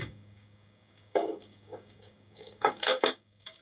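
Sharp clicks of a small handheld tool worked against the cardboard back of a wreath sign: a few faint ones about one and a half seconds in, then three quick, loud snaps near three seconds.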